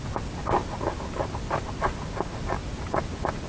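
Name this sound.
knife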